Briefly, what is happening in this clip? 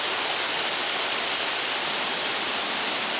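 Steady rain from a thunderstorm falling, an even hiss that doesn't let up.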